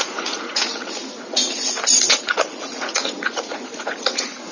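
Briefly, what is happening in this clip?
A child slurping and chewing spicy noodles close to the microphone: hissy slurps and many small mouth clicks.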